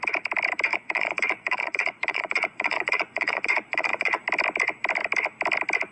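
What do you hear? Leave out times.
Harsh, heavily distorted logo audio from a stacked 'G Major' pitch-and-chorus effects edit.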